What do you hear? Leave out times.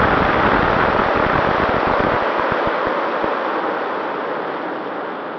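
Air rushing past the onboard camera of an Avionik F5-B electric glider gliding with its motor off and propeller folded.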